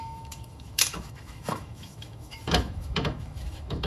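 Metal clicks and knocks as a rusty rear sway bar link and its nut are worked loose by hand, about half a dozen in all. The first and loudest is a sharp metallic click that rings briefly.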